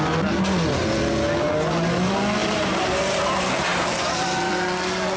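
Engines of several banger-racing vans running hard together, their pitch rising and falling as they race around the oval.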